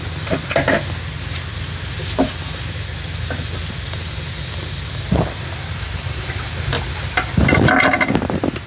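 Kitchen knife cutting apart a raw whole chicken on a wooden cutting board: scattered clicks, knocks and crackles of the blade and joints, with a louder burst of crackling knocks near the end. A steady low hum runs underneath.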